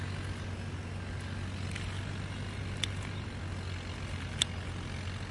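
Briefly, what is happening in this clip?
Pruning shears snipping through garlic roots: a few sharp, separate snips spread over the stretch. Behind them a distant engine runs with a steady low hum.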